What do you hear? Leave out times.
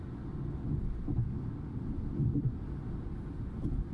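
Low, steady road rumble of a car driving at motorway speed, heard from inside the cabin.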